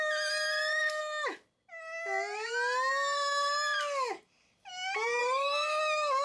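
A man's high falsetto howling: three long held notes, each sliding down in pitch as it ends.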